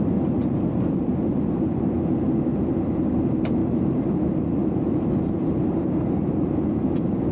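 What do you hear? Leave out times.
Steady low drone of a passenger plane's engines and airflow, heard inside the cabin in flight, with a faint click late on.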